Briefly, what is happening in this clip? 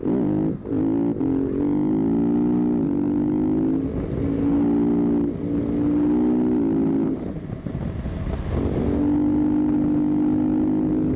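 KTM 690 SMC R supermoto's single-cylinder engine under hard acceleration, its note climbing through each gear and dropping at the shifts.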